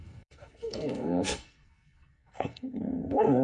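A dog making a long, drawn-out whining vocal sound near the end, its pitch rising and then falling, as it begs for food. A shorter pitched vocal sound comes about half a second in.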